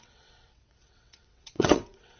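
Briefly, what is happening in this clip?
Hand tools and small parts handled on a workbench during wire prep: scattered light clicks and rattles, with about five louder knocks spread out.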